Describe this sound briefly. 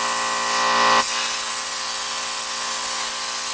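CNC plasma cutter cutting steel plate.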